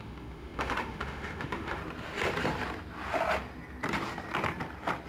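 Light, irregular clicks and taps of plastic blister packs and cardboard backing cards being handled: carded Hot Wheels cars set down and pulled from a cardboard case.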